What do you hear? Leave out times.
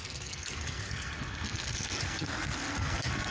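Irregular low rumble of wind buffeting a phone microphone while travelling along an asphalt road.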